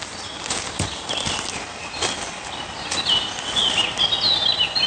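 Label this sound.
footsteps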